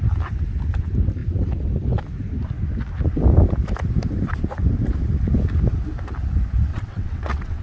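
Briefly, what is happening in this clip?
Footsteps on loose river cobbles, with stones clacking underfoot in many short sharp knocks, over wind rumbling on the microphone.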